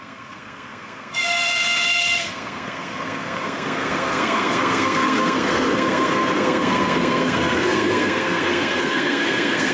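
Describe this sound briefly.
Passenger train hauled by a ChS8 electric locomotive approaching.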